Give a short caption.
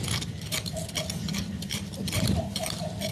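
Strong wind rumbling, with a dense, irregular patter of sharp clicks and taps on hard surfaces throughout.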